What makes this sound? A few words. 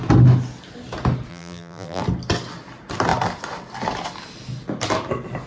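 knocks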